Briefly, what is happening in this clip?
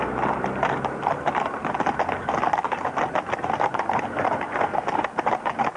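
Hooves of several horses clip-clopping on brick paving, a dense, irregular clatter of many overlapping hoofbeats as the group moves along together.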